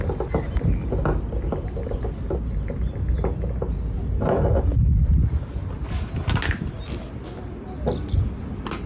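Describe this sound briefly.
Household objects being handled and set down in a kitchen: scattered clicks and knocks.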